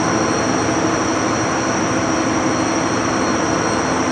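Steady background hum and hiss with a faint high whine, unchanging throughout.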